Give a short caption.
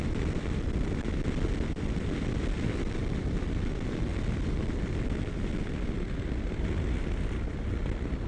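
Honda NC700X motorcycle riding at a steady cruise: the parallel-twin engine's even drone mixed with rushing wind, unchanging throughout.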